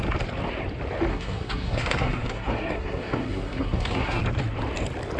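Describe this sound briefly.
Water rushing and splashing along a racing single scull.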